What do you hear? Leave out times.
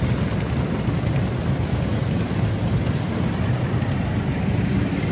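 Mahindra tractor's diesel engine running steadily as it works a road-sweeping brush machine across the road, a continuous even mechanical noise.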